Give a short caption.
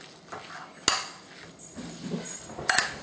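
Seasoned raw chicken slices being mixed in a glass bowl.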